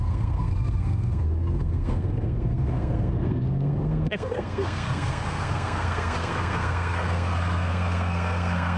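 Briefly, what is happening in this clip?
Car engine running steadily.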